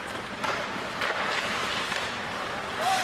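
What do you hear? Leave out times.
Ice hockey being played in an echoing indoor rink: skates scraping the ice, with sticks and puck knocking, under players' and spectators' shouts.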